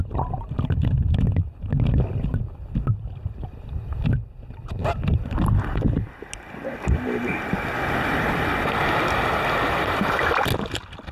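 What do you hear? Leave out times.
Creek water splashing and gurgling around a camera held at the surface and dipped under, with stretches of muffled rushing and many sharp clicks and knocks.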